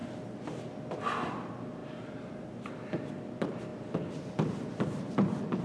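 Light taps and shuffling of hands and sneakers on a hardwood gym floor as a person walks out into an inchworm, with irregular taps in the second half. A soft breath about half a second in and a faint steady hum lie underneath.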